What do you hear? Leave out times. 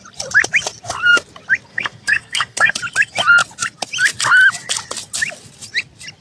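Young grey francolins chirping continuously with short, quick contact calls, many of them falling in pitch, while feeding. Frequent sharp clicks run through the calls.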